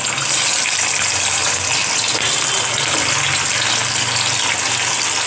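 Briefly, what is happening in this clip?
Balushahi dough rings deep-frying in hot oil in a kadhai: a steady sizzle as more rings are slid into the oil.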